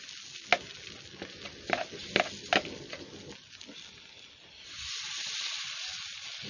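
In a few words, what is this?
frying pan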